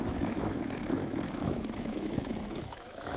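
Cordless drill with a paddle mixer running, churning wet fish-meal groundbait in a plastic bucket. A steady whine comes in near the end.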